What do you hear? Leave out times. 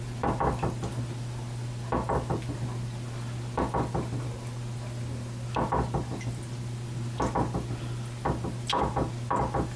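Telescope mirror being wiped with a cotton ball under soapy water in a sink: clusters of short knocks and clicks.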